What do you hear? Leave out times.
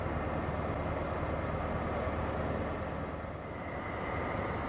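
Diesel engine of a class 246 diesel-electric locomotive running with a steady low hum.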